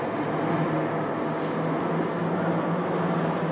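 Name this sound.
aircraft engine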